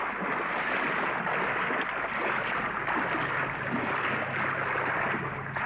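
Sea water rushing and splashing with a steady low engine drone beneath it, the engine growing stronger about two-thirds of the way through: landing craft running in to a beach.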